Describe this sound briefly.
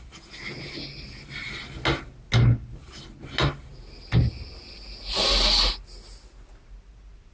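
A string of irregular knocks and rubbing: about seven separate knocks.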